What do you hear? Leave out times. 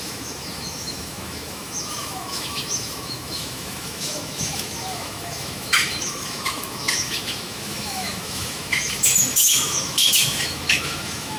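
Birds chirping in short, scattered calls over quiet outdoor background noise.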